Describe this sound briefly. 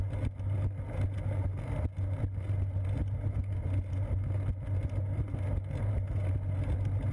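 Steady, loud low rumble of wind and riding vibration picked up by a seat-post-mounted GoPro Hero 2 on a moving bicycle.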